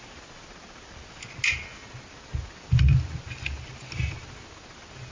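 Hand-squeezed caulk gun pressing out thick urethane: a sharp click about one and a half seconds in, a dull knock about a second and a half later, then a few faint ticks.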